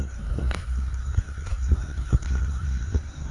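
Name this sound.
typing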